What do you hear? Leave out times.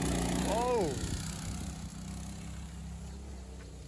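Go-kart's small gas engine running close by, revving up and down as the kart pulls away.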